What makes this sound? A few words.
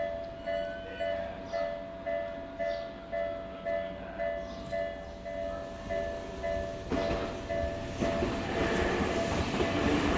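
railway crossing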